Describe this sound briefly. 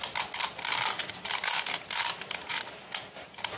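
Plastic face-turning octahedron puzzle being turned by hand: rapid, irregular clicking and clacking of the pieces as the faces twist.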